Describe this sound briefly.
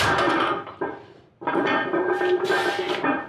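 Loaded barbell with bumper plates being deadlifted and set down on the floor.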